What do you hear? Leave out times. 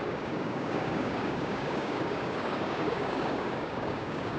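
Ocean waves and surf.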